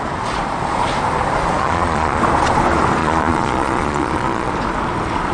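A vehicle passing on a wet street: a steady tyre hiss that swells to a peak near the middle and then fades.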